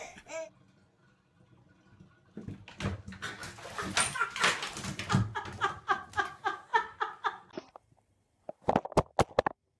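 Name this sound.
baby laughter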